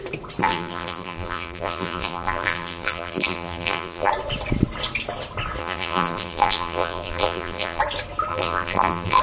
Utena, Lithuania, rain sewer well
rhytmic water dripping in rain drenage well. recorded with Instamic microphone